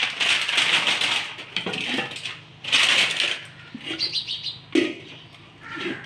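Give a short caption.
Plastic wrapping rustling and crinkling as a non-stick cooking pot and its glass lid are handled.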